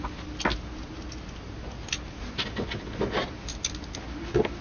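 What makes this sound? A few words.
metal parts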